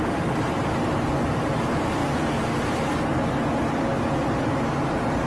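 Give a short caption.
Steady rumble of a ship underway at sea, with a hum of several steady tones over a hiss of wind and water.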